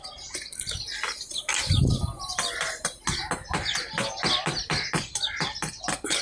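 A small metal blade scraping and tapping at stuck-on cement on glazed ceramic tiles, a quick run of short sharp scrapes and clicks, several a second, with a dull thump about two seconds in.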